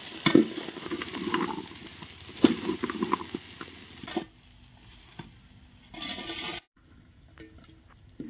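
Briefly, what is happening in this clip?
A spatula scraping and stirring frying onions, green chillies and ginger-garlic paste in a hot kadai.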